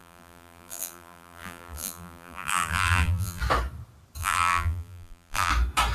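Computer mouse clicks and keyboard keystrokes while a video link is looked up and pasted: a few faint single clicks, then louder irregular bunches of clicks from about two and a half seconds in.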